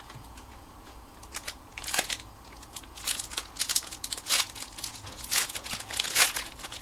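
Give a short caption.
Foil wrappers of Panini Donruss basketball card packs crinkling and tearing as packs are ripped open, in irregular bursts of sharp crackles.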